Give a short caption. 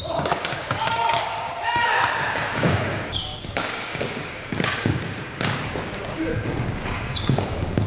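Ball hockey play on a gym's hardwood floor: a string of sharp clacks and knocks from sticks striking the ball and the floor, and the ball bouncing, with players' voices calling out in the hall.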